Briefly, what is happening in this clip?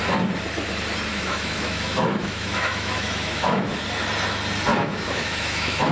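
Ivatt 2-6-2T tank steam locomotive.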